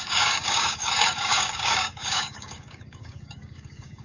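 Sandpaper rubbed against a large wooden log turning on a lathe: a coarse, pulsing rubbing hiss that stops about two and a half seconds in, over the steady low hum of the lathe's motor.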